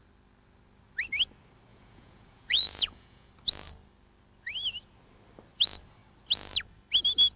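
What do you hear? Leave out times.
A sheepdog handler's whistle commands to his working dog.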